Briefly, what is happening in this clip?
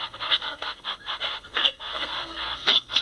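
Cosmos CT spirit box app on a phone, playing through its small speaker.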